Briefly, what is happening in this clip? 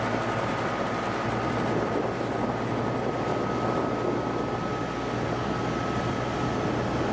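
Small fishing boat's engine running steadily at cruising speed, with a steady whine over the rush of water along the hull and wind on the microphone.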